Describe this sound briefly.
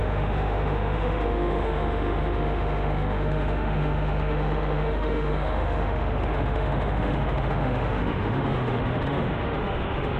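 Syma X8C quadcopter's upgraded X8HC motors and propellers running in flight, heard as a loud, steady hiss-laden drone.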